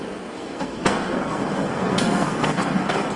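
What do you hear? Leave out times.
Car assembly-line factory noise: a steady mechanical rumble and rattle with sharp metallic clanks.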